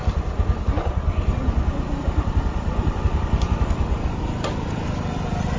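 Motorcycle engine idling close by, a steady low putter.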